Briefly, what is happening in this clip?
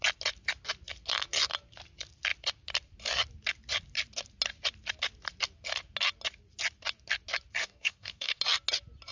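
Metal spoon scraping and clicking against a terracotta clay bowl while mixing a wet paste of crushed garlic, ginger and spices.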